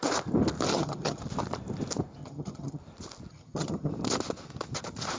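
Hurried footsteps through trodden snow and loose hay, a quick run of irregular crunching steps.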